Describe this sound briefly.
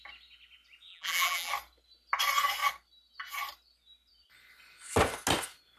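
Intermittent kitchen handling sounds: brief rustles and clinks of dishes and utensils.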